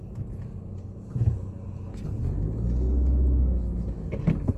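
Car engine accelerating: its pitch rises from about two seconds in, then holds as a loud, low rumble. A short thump comes just before.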